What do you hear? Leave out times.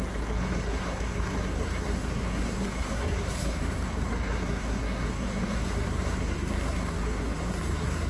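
Heavy truck's diesel engine idling steadily with a low, even throb.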